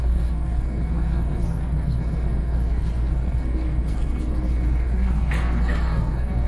Xizhi District, New Taipei City - On the train